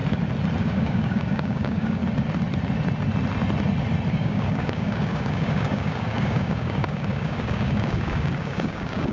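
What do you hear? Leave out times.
Heavy rain falling.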